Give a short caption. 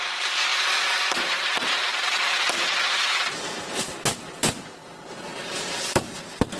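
Burning matchsticks crackle faintly.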